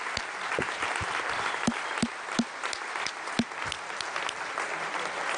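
Crowd applauding, with loud, sharp single claps standing out at about three a second until about four and a half seconds in, then an even patter of clapping.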